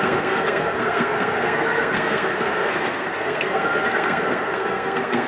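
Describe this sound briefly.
Iyo Railway 3000 series electric train running along the line, heard from the driver's cab.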